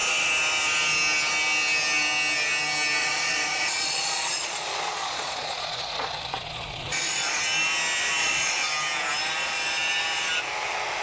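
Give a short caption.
Bosch cordless angle grinder working steel.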